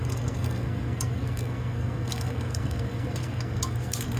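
Whole crabs being put by hand into a stainless steel pot of boiling broth: scattered light clicks, knocks and small splashes as the shells hit the pot and the liquid. A steady low hum runs underneath.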